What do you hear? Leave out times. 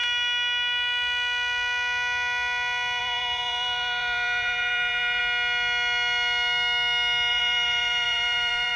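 3D-printed miniature 500DHTT dual-tone siren running up.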